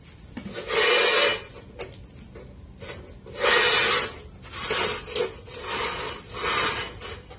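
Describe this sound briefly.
Steel rebar rods clinking and rattling against each other and the cut-off saw's steel vise as they are slid into place and clamped. There are many short metal knocks.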